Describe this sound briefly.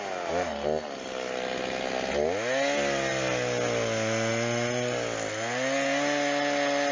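Two-stroke chainsaw cutting through a felled tree trunk at full throttle.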